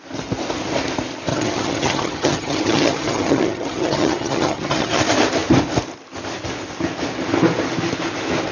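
Hands digging and rummaging through loose polystyrene packing chips in a cardboard box: a dense, continuous rustling, squeaking crackle of foam pieces rubbing together, with a brief lull about six seconds in.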